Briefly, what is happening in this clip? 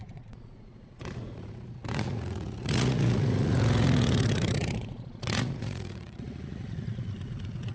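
Harley-Davidson Street Bob's Milwaukee-Eight 114 V-twin through a Freedom Performance Radical Radius 2.5-inch 2-into-2 aftermarket exhaust.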